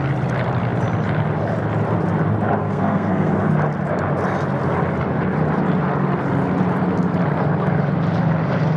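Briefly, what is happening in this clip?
Spitfires' V12 piston aero engines droning as the fighters fly their display overhead.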